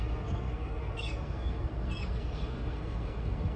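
A bird gives two short descending calls about a second apart, over a steady low rumble.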